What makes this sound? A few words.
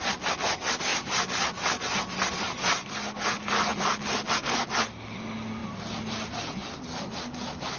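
scrub brush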